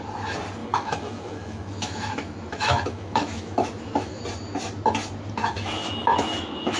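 Metal cookware clinking and scraping as thick besan barfi mixture is worked out of a kadai onto a steel plate: a string of sharp clinks about twice a second, the loudest near the end.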